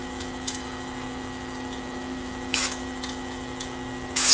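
Aerosol can of old tetrafluoroethane-propelled Neutrol contact cleaner being sprayed onto a cassette deck's switches: a brief hiss about three seconds in and a longer, louder one near the end, with light clicks of handling in between.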